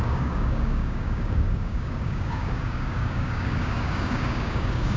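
Steady city street traffic noise, a low even rumble of passing road vehicles with no single event standing out.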